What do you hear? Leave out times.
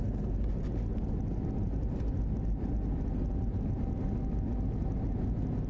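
Jet airliner cabin noise during landing: a steady engine and airflow roar through touchdown and the roll along the runway.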